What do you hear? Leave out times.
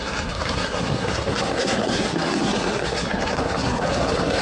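Electric mountain bike tyres rolling and crackling over dry fallen leaves and dirt, with frequent small clicks and rattles from the bike over the bumps and a few heavier knocks.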